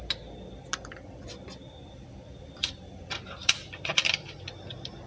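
Scattered small plastic clicks and taps from hands handling parts inside an opened laptop, with the sharpest click a little before three and a half seconds in and a quick run of clicks just after it. A steady low hum runs underneath.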